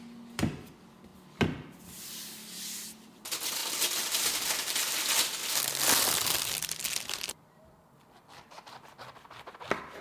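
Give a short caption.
A wooden cutting board knocking down onto the countertop a few times.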